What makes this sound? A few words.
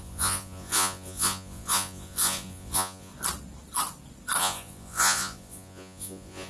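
chewing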